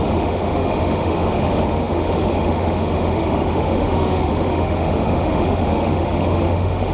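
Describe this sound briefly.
Cessna 172's piston engine and propeller droning, with rushing airflow, heard inside the cabin in flight.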